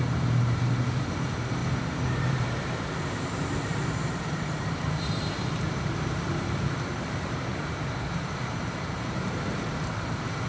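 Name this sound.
traffic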